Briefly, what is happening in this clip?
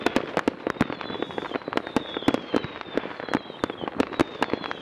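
Many fireworks going off at once: a dense, unbroken rattle of pops and bangs.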